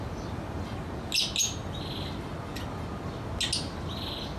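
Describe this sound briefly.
Zebra finches calling.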